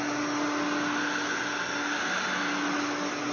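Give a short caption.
1983/84 Hoover Sovereign single-speed upright vacuum cleaner running on carpet.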